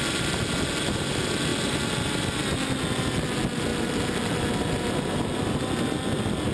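Onboard audio of a radio-controlled model airplane in flight: its motor and propeller running steadily under loud wind noise on the microphone.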